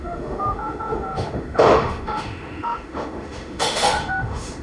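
Smartphone keypad dialing tones: about nine short two-note touch-tone beeps as a phone number is tapped in, with a loud knock about two seconds in.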